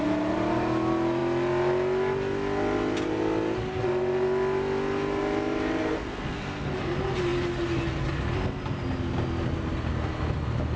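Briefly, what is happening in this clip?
Ford GT40's V8 engine heard from the cockpit under racing load.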